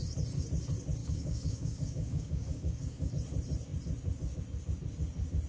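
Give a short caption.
Tojiro VG10 steel knife blade being stroked back and forth on an Arashiyama #6000 fine-grit whetstone, a steady run of quick, even rubbing strokes.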